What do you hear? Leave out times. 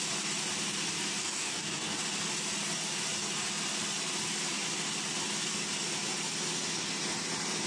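Sawmill band saw running as small logs are fed through it: a loud, steady machine noise with a low hum, unbroken throughout.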